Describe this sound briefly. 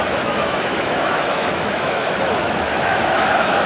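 Football stadium crowd heard from the stands: a steady din of thousands of voices.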